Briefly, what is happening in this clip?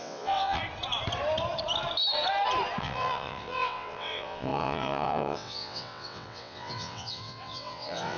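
Game sound in a basketball gym: many voices and shouts, echoing in the hall, with a basketball bouncing on the court.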